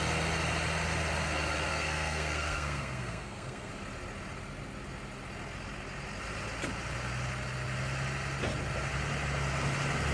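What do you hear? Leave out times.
Fendt tractor's diesel engine running under load as the tractor drives back and forth over a silage pile to pack it down, its pitch stepping up and down.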